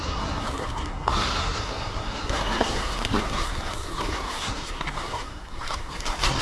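A small hooked striped bass splashing and thrashing at the water's surface as it is reeled in to the shore, in irregular bursts of splashes over a steady low rumble.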